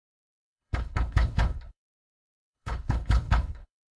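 Knocking: two quick runs of about five sharp knocks each, each run lasting about a second, two seconds apart, with dead silence between them.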